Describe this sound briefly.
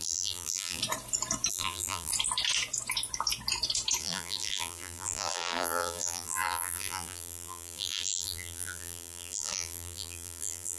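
Eggplant slices frying in hot oil: an irregular sizzle with crackles and pops of spitting oil, and a few louder knocks and scrapes of a metal slotted spoon against the pan as slices are lifted out.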